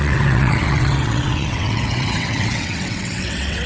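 Long-tail boat's engine running steadily under way, heard from aboard, with a steady rushing hiss over its low hum.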